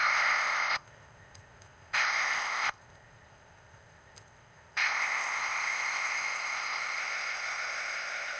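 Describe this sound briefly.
Model diesel locomotive's motor whirring in stop-start bursts.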